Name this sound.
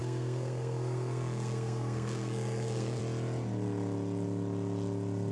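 engine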